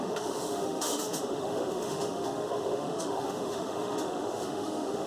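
A steady mechanical hum fills the room, with a scattering of faint short clicks and crunches of cherries being eaten.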